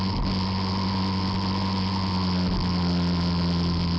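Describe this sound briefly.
Peugeot Jetforce Compressor scooter engine running hard at road speed, heard from a camera mounted on the scooter.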